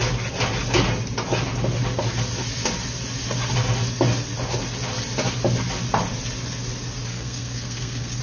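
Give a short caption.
Tuna sisig sizzling in a frying pan while a spatula stirs it, with frequent clicks and scrapes of the utensil against the pan.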